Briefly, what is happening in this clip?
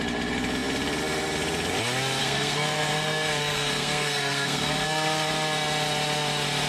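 Stihl gas chainsaw cutting into a block of scrap wood at high revs.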